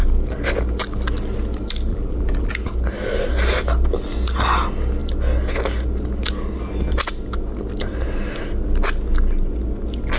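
Close-up chewing and biting on spicy braised rabbit head, with many sharp clicks and crackles as meat is picked and bitten off the small bones, over a steady low hum.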